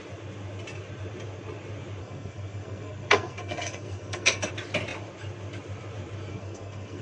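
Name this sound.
dishes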